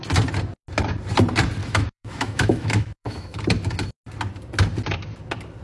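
Plastic drink bottles knocking and clacking as they are pushed into a clear spring-loaded drink organizer in a fridge door: a string of sharp clicks and thuds, chopped by abrupt edits into short bursts.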